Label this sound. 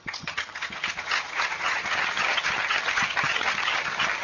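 crowd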